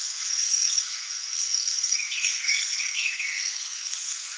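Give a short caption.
Forest ambience.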